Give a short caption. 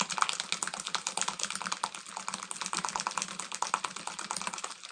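Hand whisk beating eggs and sugar in a plastic bowl: a fast, even run of clicking strokes against the bowl.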